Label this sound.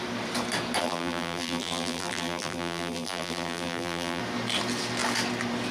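scoop and bowl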